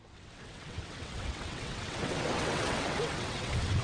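A cow urinating: a stream of urine splashing onto straw-covered dirt, a steady hiss that builds over the first couple of seconds and then holds.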